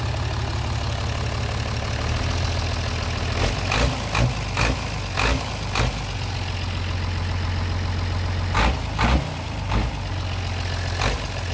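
Bedford truck's diesel engine idling steadily. A few short sharp knocks stand out over it in the middle of the stretch and once more near the end.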